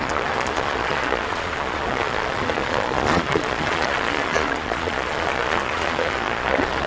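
Steady wash of water and wind at the water's edge, with a few faint distant shouts.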